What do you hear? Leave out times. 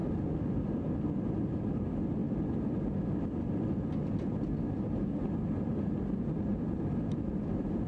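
Airbus A320 jet engines running steadily at taxi power, heard inside the cabin as an even rumble with a faint steady whine above it.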